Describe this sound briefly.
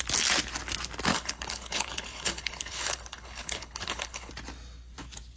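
Paper wax pack of 1990 NFL Pro Set football cards being torn open and crinkled.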